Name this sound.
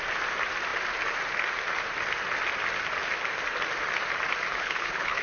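audience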